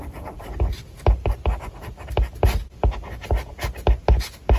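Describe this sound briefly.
Plastic stylus tip tapping and scratching across a tablet's glass screen while handwriting, a dense, irregular run of quick clicks and short strokes.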